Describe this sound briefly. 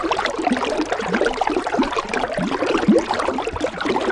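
Gentle lake waves lapping, a continuous fine splashing and trickling with no pauses and no distinct wave breaks.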